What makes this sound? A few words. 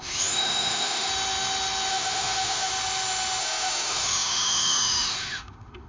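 cordless drill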